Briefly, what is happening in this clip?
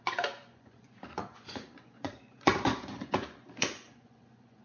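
Plastic clicks and knocks, irregular and spread throughout, from a Ninja blender's pitcher and lid being handled and set on its motor base; the blender is not running.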